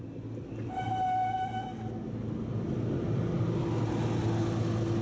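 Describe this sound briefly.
SNCF X 2800 diesel railcar running into a station and passing close by, its engine and running gear growing louder as it comes alongside.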